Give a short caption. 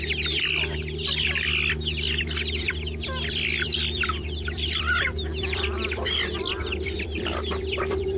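A flock of chickens clucking while feeding.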